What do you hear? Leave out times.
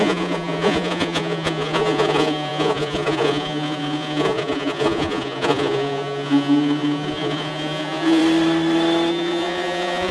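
Onboard sound of an Indy Lights race car's turbocharged four-cylinder engine at high revs, holding a steady note that slowly climbs.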